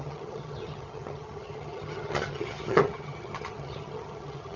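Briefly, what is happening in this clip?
A steady buzzing hum with a few sharp clicks.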